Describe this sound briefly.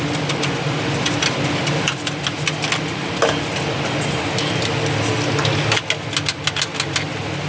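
Clicks, knocks and light rattles of a long-handled cleaning tool worked over a balcony floor, scattered irregularly, over a steady low hum.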